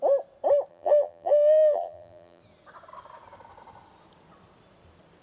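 Barred-owl hooting, loud and close: a quick run of short rising-and-falling hoots, then a longer drawn-out final hoot, in the 'who cooks for you' rhythm. About a second after it, a fainter rough, rattling call, a turkey gobbling in answer.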